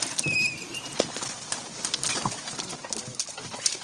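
Dry twigs and branches crackling, snapping and scraping against a canoe's bow as it is forced through dense brush: a run of irregular sharp cracks and rustles.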